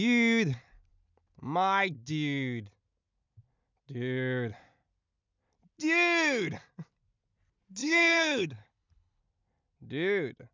Speech > Solo speech
Surfer dude - Dude
Subject : Recording my friend going by OMAT in his van, for a Surfer like voice pack. Saying dude. "Dude" Date YMD : 2025 August 06 Location : At Vue de tout albi in a van, Albi 81000 Tarn Occitanie France. Shure SM57 with a A2WS windshield. Weather : Sunny and hot, a little windy. Processing : Trimmed, some gain adjustment, tried not to mess too much with it recording to recording. Done inn Audacity. Some fade in/out if a oneshot.
Tascam, FR-AV2, Voice-acting, Adult, Male, France, SM57, Mono, RAW, 2025, English-language, August, A2WS, dude, Single-mic-mono, Surfer, 20s, VA, mid-20s, Cardioid, In-vehicle